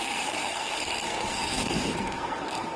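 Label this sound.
bicycle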